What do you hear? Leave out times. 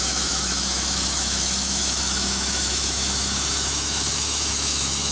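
Steady engine noise with a constant high hiss over it, from vehicles working deep mud: a Toyota Hilux pickup crawling through the ruts and a bulldozer close by.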